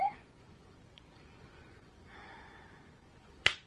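A woman's voice rising sharply in pitch in a brief excited exclamation at the very start, then a quiet room with a faint soft rustle, and a single sharp click a little before the end.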